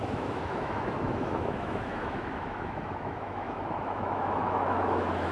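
Road traffic passing on a busy road: a steady rush of tyres and engines that swells toward the end, with a low engine hum growing near the end.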